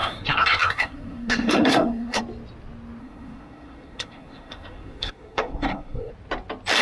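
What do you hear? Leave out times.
Cordless drill/driver run in three whirring bursts, driving the bolts of the wear skids on a combine header, with metal clinks and rattles of the parts between the bursts. The skids are being replaced because they wear out on the heel.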